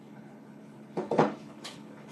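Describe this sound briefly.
Steady low hum of a kitchen appliance.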